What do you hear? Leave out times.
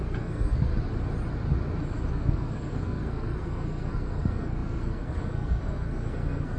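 A steady low engine rumble, like a vehicle running nearby, with faint high chirps above it.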